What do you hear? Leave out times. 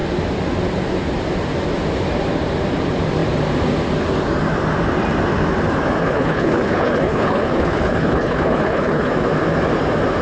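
Interior running noise of a rubber-tyred MR-73 Montreal Metro train in motion.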